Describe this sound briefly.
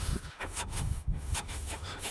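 Irregular hand rubbing and scraping strokes on a surface, typical of scrubbing or scraping during vehicle detailing.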